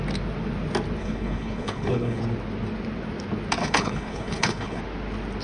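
A handful of light clicks and taps as the inverter's circuit board is handled and pried against its aluminium heatsink, the loudest about three and a half seconds in, over a steady low hum.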